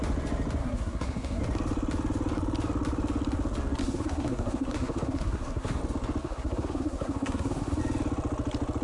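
Dual-sport motorcycle engine running while riding slowly over a rutted dirt track, with scattered knocks and rattles from the rough ground. The engine eases off briefly about six seconds in, then pulls again.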